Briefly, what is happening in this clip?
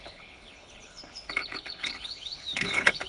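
Small songbirds chirping and singing.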